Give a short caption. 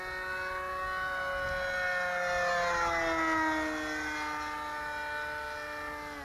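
Electric motor and propeller of an E-flite Scimitar RC model plane whining in flight.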